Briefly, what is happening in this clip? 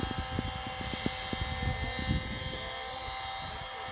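Radio-controlled scale model of a Sikorsky S-76 helicopter hovering low, giving a steady high-pitched whine from its motor and rotor drive.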